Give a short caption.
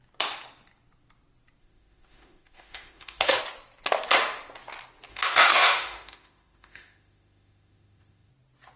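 Dry reloading of an unloaded Ruger 10/22 semi-auto .22 rifle: magazine and bolt clicks and clacks in several bursts, each ending in a loud, sharp metallic clack. Each one rings briefly off the hard tiled walls of a small bathroom.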